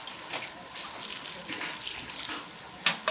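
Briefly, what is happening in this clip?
Metal ladle clinking and scraping against an aluminium basin while braising sauce is scooped out, with plastic bags crinkling.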